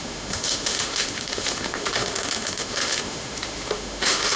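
Small plastic zip-lock parts bags crinkling and rustling as they are handled, with irregular light clicks and taps; a denser, louder patch of crinkling near the end.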